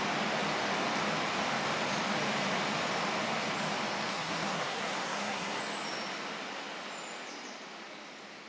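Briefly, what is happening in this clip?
Rushing waterfall played through the exhibition's speakers with a waterfall projection.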